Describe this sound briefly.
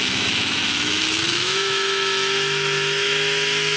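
Supercharged 4x4 pulling truck's engine at full throttle through a pull.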